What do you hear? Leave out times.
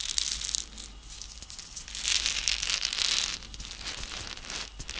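Eggs rubbed and tapped against the ears of a binaural microphone: a close, dense run of faint scratchy rustling and small clicks, mostly high-pitched, swelling a little several times.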